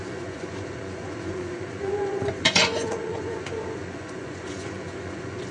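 Covered wok on a lit gas burner, a steady hiss of flame and simmering. About two and a half seconds in comes one sharp metallic clink of a pot, dish or utensil.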